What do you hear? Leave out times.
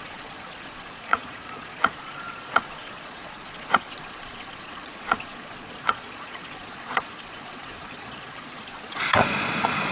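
Small knife cutting carrot on a wooden log chopping block.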